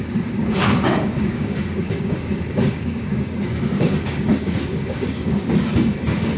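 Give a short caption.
Passenger train running, heard from on board: a steady low rumble of the coach, with the wheels clacking on the track at uneven intervals.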